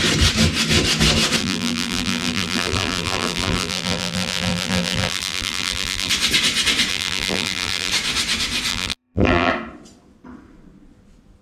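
80-grit sandpaper on a hand sanding block rubbed quickly back and forth over body-filler repairs on a 1951 Chevrolet steering wheel rim, an even rasping with several strokes a second. It cuts off suddenly about eight and a half seconds in, followed by a single knock and then near silence.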